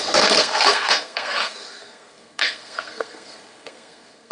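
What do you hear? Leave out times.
Tools handled on a desk.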